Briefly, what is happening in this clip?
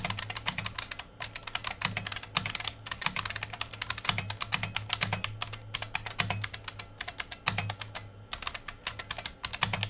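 Fast typing on the IBM 5155's Model F capacitive buckling-spring keyboard.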